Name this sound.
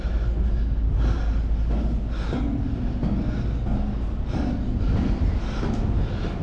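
footsteps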